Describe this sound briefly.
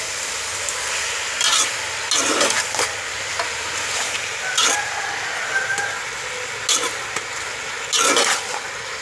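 Slotted metal spatula scraping and knocking against a metal pot while stir-frying chicken, onion and lemongrass, with a steady sizzle underneath.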